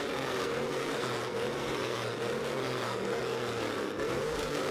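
Lifted truck's engine and exhaust running loud with a steady drone as it rolls slowly past.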